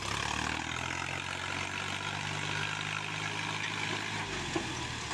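Sonalika tractor's diesel engine running steadily under load as it pulls a heavily loaded trolley up a slope.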